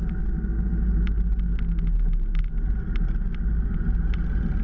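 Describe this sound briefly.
Motorcycle engine running steadily at cruising speed, heard from the moving bike's onboard camera, with a heavy low rumble and many scattered clicks.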